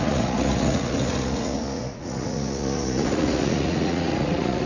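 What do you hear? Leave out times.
Steady drone of construction machinery engines running.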